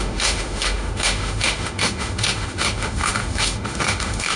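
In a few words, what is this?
pepper grinder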